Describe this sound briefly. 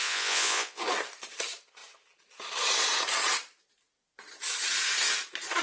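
A restored long kitchen knife slicing through a sheet of paper in about seven separate hissing cuts.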